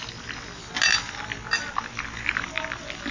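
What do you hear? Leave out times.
Fish pieces deep-frying in hot oil in an iron kadai: a steady scatter of small crackles and sizzles.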